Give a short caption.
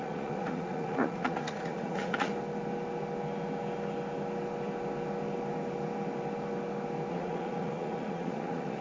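Steady electrical hum made of several fixed tones.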